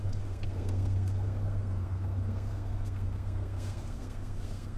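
Small boat's outboard motor running at a steady low hum as the boat moves along, with a rush of water and wind noise over it.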